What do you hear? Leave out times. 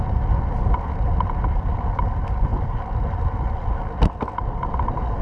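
Wind noise on the microphone of a camera mounted on a moving recumbent trike, over the trike's steady rolling and drivetrain noise.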